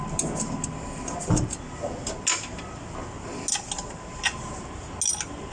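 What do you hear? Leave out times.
Scattered metallic clicks and clinks of a hand wrench working the exhaust manifold flange bolts on a forklift engine.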